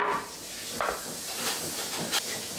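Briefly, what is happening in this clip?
Stainless steel bowl clanking and briefly ringing as it is handled, with pointed gourds being washed by hand in water in the bowl.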